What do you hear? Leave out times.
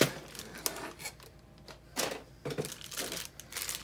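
Clear plastic wrapping bag crinkling and rustling as it is pulled off a model train caboose, along with a cardboard box being opened and handled, with irregular small clicks and knocks.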